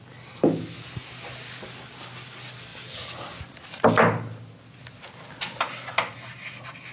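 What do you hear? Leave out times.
Writing on a board.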